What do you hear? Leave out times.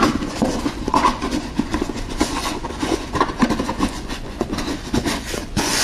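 Hands handling and closing a cardboard knife box: the card rubbing and scraping.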